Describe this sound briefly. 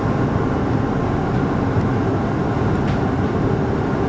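Steady running noise heard from inside a local train's passenger cabin: the rumble of the wheels on the rails and the train's running gear as it travels along the line.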